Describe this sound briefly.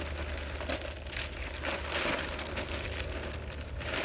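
Thin plastic sheeting rustling and crinkling as it is gathered up, folded and stuffed into a plastic storage tub.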